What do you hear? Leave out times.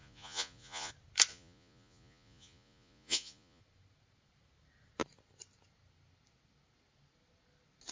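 Scattered sharp clicks and light knocks of a plastic emergency hammer being taken apart with a screwdriver, its plastic housing and steel hammer head clicking against each other in the hands.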